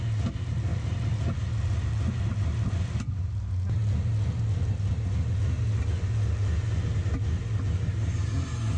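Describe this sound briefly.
A 1996 Dodge Ram 1500's 5.2-litre Magnum V8 running steadily under the open hood at operating temperature. It has a fault logged as code P1391, a camshaft or crankshaft position sensor signal fault, that makes it run rough when warm, which the owner takes for misfires from missing fuel or spark.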